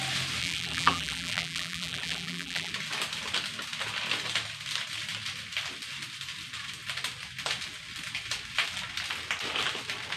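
Fried rice sizzling and crackling in a hot non-stick wok, with a wooden spatula stirring through it near the start, then the rice frying untouched.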